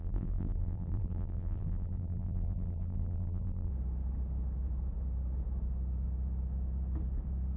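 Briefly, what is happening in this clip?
The 36 hp air-cooled flat-four engine of a 1954 VW Beetle running steadily under way, a deep even rumble.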